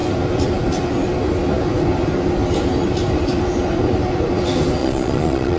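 Haircutting scissors snipping hair: several short, crisp clicks in small groups, over a steady low mechanical hum with a constant droning tone.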